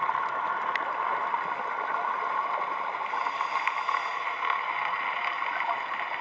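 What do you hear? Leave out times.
Steady underwater rushing hiss picked up by a camera underwater on a coral reef, with a few scattered sharp clicks.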